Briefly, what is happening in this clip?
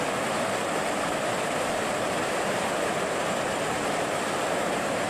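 River water rushing steadily over a shallow riffle, a continuous, even rush with no breaks.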